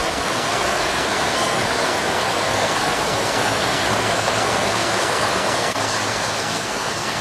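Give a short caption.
Heavy rain pouring steadily on palm foliage, an even, dense hiss with no thunder or other breaks.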